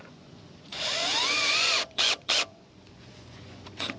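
Cordless drill driving a coated deck screw into a post. About a second in there is a run of roughly a second, its motor pitch rising and then sagging as the screw bites. Two short trigger blips follow, and two more come near the end.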